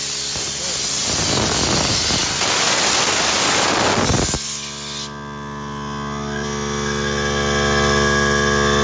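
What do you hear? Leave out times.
Compressed air hissing loudly out of an air hose's brass quick coupler as air is let out of a small Harbor Freight air compressor.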